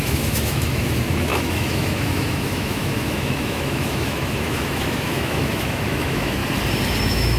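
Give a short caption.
Steady street traffic noise with a low rumble of passing motor vehicles.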